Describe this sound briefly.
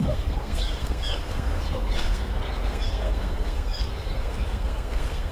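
Small birds calling in short, repeated downward chirps over the crunch of footsteps on a woodland path, with a steady low rumble underneath.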